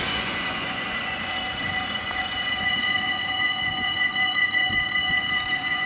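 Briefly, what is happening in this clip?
A tractor towing an orchard sprayer passes close by with engine rumble and a falling whine.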